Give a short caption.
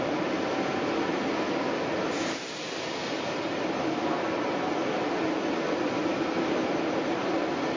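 Welded steel tube roll-forming mill line running: a steady, loud industrial din of rollers and moving steel strip, with a few steady hum tones.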